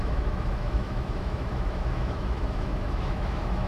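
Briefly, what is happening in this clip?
Suzuki Carry Futura 1.0-litre pickup driving on, its engine and road noise a steady low drone.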